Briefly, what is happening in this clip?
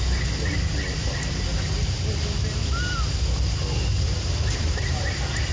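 Forest ambience: a steady low rumble under faint, repeated bird chirps and a faint steady high tone.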